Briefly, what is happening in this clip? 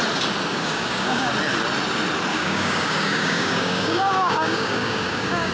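City street ambience: traffic running steadily.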